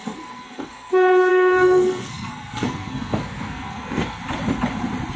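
An Indian Railways electric locomotive sounds one loud horn blast, about a second long, starting just over half a second in. Then the low rumble and clatter of the approaching locomotive's wheels on the rails.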